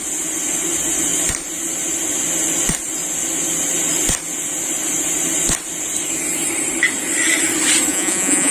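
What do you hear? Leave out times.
TIG welding arc from a Caldweld TIG 250 GP inverter welder, a steady hiss and buzz.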